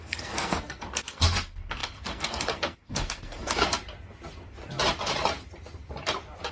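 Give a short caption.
Brown paper carrier bag rustling and crinkling as takeaway containers are lifted out, with foil and plastic food tubs knocked down onto a wooden table. It comes in a run of uneven rustles and clatters with short pauses.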